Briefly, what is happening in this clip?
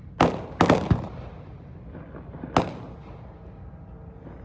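A quick run of about seven sharp bangs or knocks, loud and sudden, each trailing off in a short echo, over a steady low background rumble.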